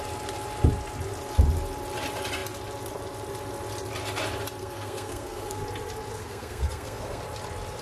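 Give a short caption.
A pan of nuts heating on a portable induction cooktop.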